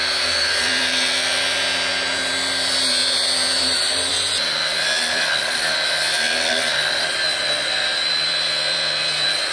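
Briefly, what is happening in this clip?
Electric angle grinder with a cutting disc cutting into the steel casing of a safe: a loud, steady grinding with a high motor whine.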